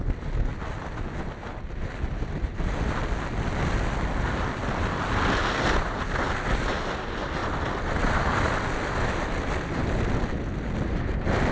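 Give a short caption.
Strong wind buffeting the microphone: a loud, rumbling rush of noise that swells and eases with the gusts.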